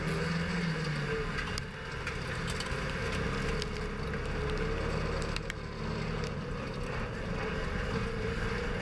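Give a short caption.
Banger racing car's engine running hard and changing revs, heard from inside the stripped-out cabin, with loose bodywork rattling.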